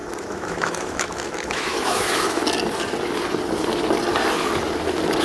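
A metal ladle stirring thick, steaming tomato-pineapple jam in a large aluminium pot over a burner: the ladle scrapes and clicks against the pot over a steady hiss from the hot pot. The stirring starts a second or two in.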